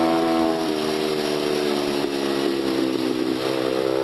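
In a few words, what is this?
motorcycle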